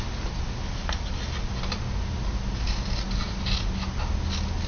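Small sharp embroidery scissors snipping through fabric backed with paper-backed fusible: several short, quiet cuts about a second apart.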